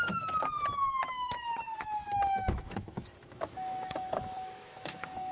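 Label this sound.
siren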